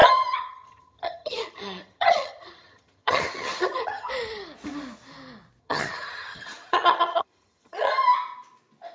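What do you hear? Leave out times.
Young women laughing and shrieking in bursts while straining.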